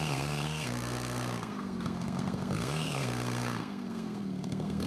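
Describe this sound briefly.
The 5 HP engine of a CY80 walk-behind mini rotary tiller runs steadily under load while its six rotary blades till the soil.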